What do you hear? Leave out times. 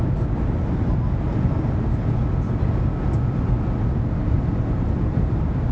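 Cabin noise inside the Shanghai Maglev, a Transrapid magnetic-levitation train, running at speed: a loud, steady low rumble and rush, with a faint whine that slowly falls in pitch.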